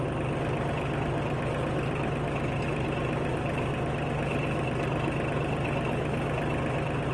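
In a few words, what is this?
engine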